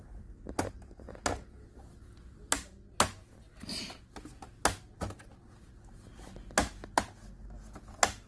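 About ten sharp plastic clicks at irregular intervals as an HP 255 G3 laptop keyboard is pressed and pried along its top edge to release its retaining latches, with a short scrape near the middle.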